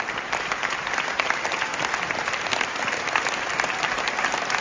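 Theatre audience applauding: dense, continuous clapping from many hands, holding steady.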